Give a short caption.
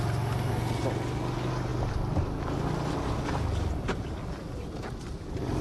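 Motorcycle engine running steadily while the bike is ridden on a dirt track.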